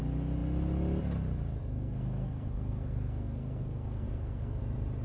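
Milwaukee-Eight 107 V-twin of a Harley-Davidson Street Glide accelerating under throttle from the rider's seat. The revs climb for about two seconds, then drop back, and the engine runs on steadily.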